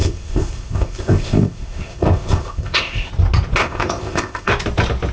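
Irregular knocks, taps and clatters of wooden-look flooring planks being handled and set down, about a dozen sharp strikes, over low thumping rumble from people moving about.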